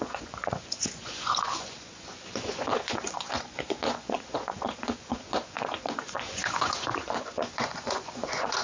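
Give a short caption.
Crunching and chewing while eating spoonfuls of cookies-and-cream tiramisu topped with Oreo crumbs and white chocolate pieces.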